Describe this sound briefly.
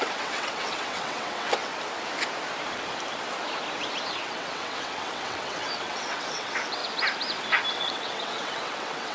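Birds calling over a faint steady hiss.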